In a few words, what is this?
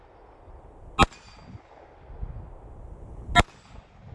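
pistol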